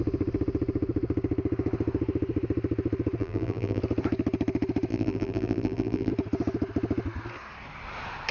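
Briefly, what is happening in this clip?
Husqvarna 701's big single-cylinder engine running loud through an Akrapovic exhaust with the dB killer removed, revving up and down under way.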